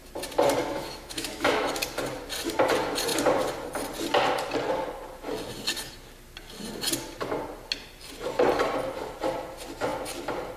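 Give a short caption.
Small hand plane shaving the edge of a thin wooden strip in a steady run of short rasping strokes, truing the rough-cut edge for a close fit.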